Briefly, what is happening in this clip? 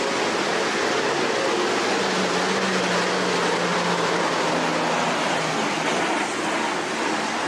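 Traffic on a rain-soaked road: a steady hiss of tyres swishing through water with the engines of passing cars, auto rickshaws and motorbikes.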